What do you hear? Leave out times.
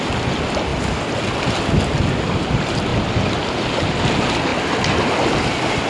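Ocean waves washing against the pier pilings below, with wind gusting on the microphone.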